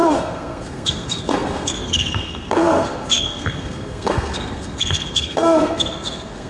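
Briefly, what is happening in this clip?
Tennis rally on an indoor hard court.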